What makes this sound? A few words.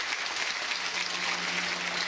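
audience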